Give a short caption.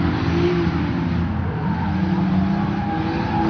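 Turbocharged BMW drift car being driven sideways.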